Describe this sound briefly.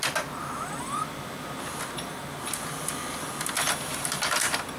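Samsung SV-650B VCR's cassette mechanism running its eject cycle.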